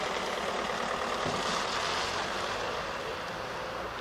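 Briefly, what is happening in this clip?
DE 520 diesel-electric locomotive running as it slowly propels two coaches over the station pointwork. Its engine hum is steady.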